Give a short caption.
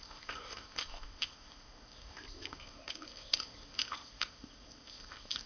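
Close-miked chewing of soft braised food, with wet, sticky mouth sounds and many short sharp clicks of lips and tongue.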